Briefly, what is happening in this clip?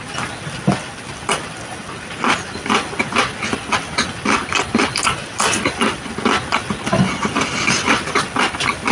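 Close-up chewing with many small wet mouth clicks, as a person eats instant noodles.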